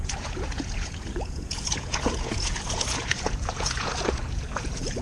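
Hooked fish thrashing and splashing at the surface beside a kayak: a run of irregular small splashes and water patters, busier from about two seconds in.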